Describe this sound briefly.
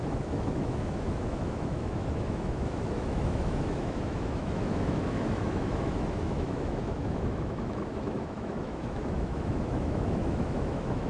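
Storm ambience.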